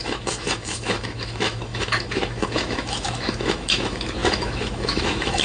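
People chewing strawberry-flavoured popcorn with closed mouths: a run of small crisp crunches and clicks over a faint steady low hum.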